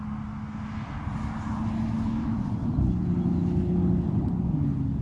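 Audi SQ5 driving past at speed: its engine note grows louder as the car approaches, steps up in pitch about halfway, then drops in pitch as the car goes by and starts to fade.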